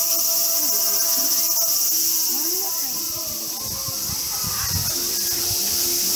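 A steady, high-pitched insect chorus, with faint distant voices underneath.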